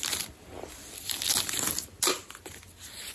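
Clear plastic parts bag crinkling faintly as it is handled, in scattered short crackles, the sharpest about two seconds in.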